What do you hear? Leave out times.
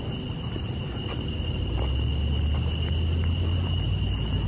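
Crickets trilling steadily in the night, a continuous high-pitched chorus.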